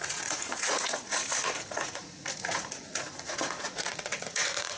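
Clear plastic blister packaging crinkling and crackling in irregular bursts as it is pried open and pulled from its card backing by hand.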